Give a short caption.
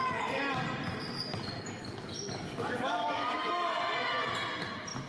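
A basketball bouncing on a hardwood gym floor as players dribble it up the court, with scattered short high squeaks from sneakers on the floor.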